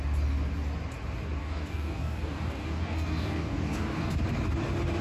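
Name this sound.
traffic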